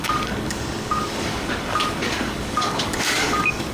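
Bedside patient monitor beeping softly, a short high tone about once a second in time with the pulse, over faint clicks, with a brief rustle a little after three seconds in.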